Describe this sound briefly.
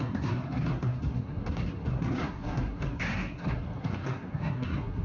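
Dark-ride car clattering and clacking along its track through the dark, over a steady low hum.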